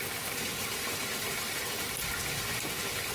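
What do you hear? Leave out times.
Hail and rain coming down hard: a dense, steady patter of many small ice ticks, with a faint steady hum under it.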